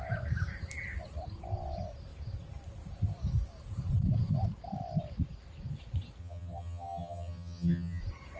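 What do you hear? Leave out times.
Birds calling.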